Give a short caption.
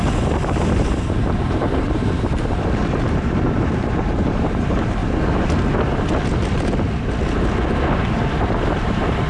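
Wind buffeting the microphone of a camera riding along in a bicycle race at speed: a steady, dense low rumble with no breaks.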